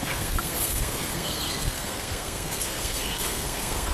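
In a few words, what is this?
footsteps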